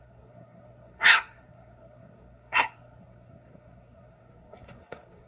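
Bulldog puppy barking: short, high barks about a second and a half apart, each dropping in pitch. A couple of faint clicks come near the end.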